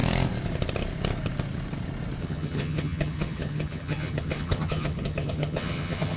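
Trials motorcycle engine running at low revs, with many irregular clicks and crackles over a steady low rumble.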